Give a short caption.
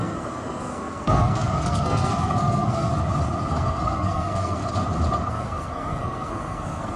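Street trams running on track over a steady hum: the first tram moves away.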